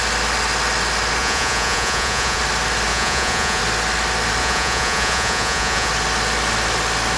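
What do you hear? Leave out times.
Toyota 2GR-FE 3.5 L V6 engine running steadily while its cooling system is bled of air after a coolant drain and fill.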